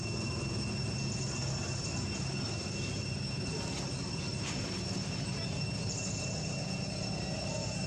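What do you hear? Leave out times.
Insects droning steadily in two high unbroken tones, with a higher buzz that comes and goes, over a low steady background rumble.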